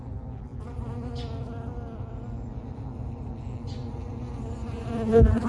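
Honey bees buzzing at the entrance hole of their colony nest in a tree trunk. The hum sets in about half a second in, then swells to a brief loud peak near the end before dropping away.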